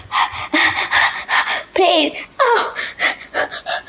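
A boy gasping and sucking in sharp breaths in mock pain, with two falling, pitched whimpering cries a couple of seconds in.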